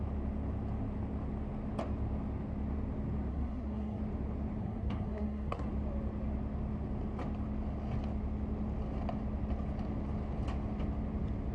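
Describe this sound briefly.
Heavy wrecker's diesel engine running steadily under load while its winch cable pulls an overturned semi-trailer upright, a constant low hum. A few short sharp clanks or knocks stand out now and then.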